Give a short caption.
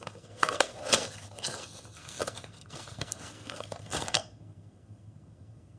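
A cardboard kit box being opened and its plastic cups, bottles and packets handled: several bursts of rustling, scraping and crinkling, with light taps and clicks in the quieter stretches.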